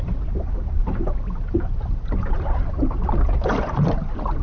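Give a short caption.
Water slapping and splashing against the hull of a small open skiff rocking in the chop, with wind on the microphone.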